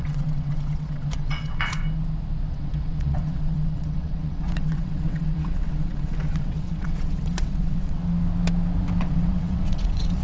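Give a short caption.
A steady low hum, with small clicks and rattles of objects being handled.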